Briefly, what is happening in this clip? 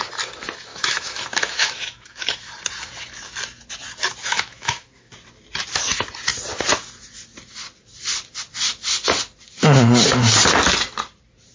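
Cardboard box insert and paper packaging being handled by hand, with a paper tab peeled back: irregular scratchy rustles, scrapes and small clicks.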